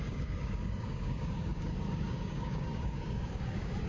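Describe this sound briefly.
Steady low rumble of a car on the move, engine and road noise, with no breaks or changes.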